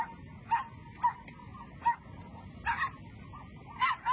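Small dogs barking in short, high yips, one after another, roughly one to two barks a second, with a quick double bark near the end.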